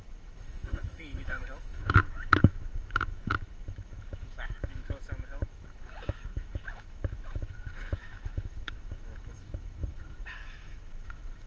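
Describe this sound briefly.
Rustling and irregular clicking of gear being handled: a backpack and first-aid supplies worked by hand, over a steady low rumble of wind on the helmet microphone.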